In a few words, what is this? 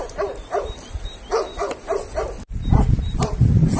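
dog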